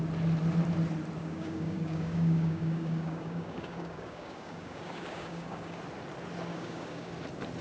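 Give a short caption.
Outboard motors of center-console boats droning as they run past at planing speed.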